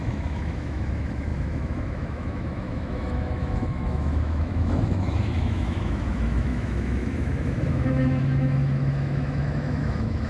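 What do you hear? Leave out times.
Diesel trucks and a van driving out one after another at low speed, engines running at a steady low rumble.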